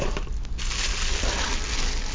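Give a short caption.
Plastic bubble wrap crinkling and crackling as it is handled and pulled out of a cardboard box by hand.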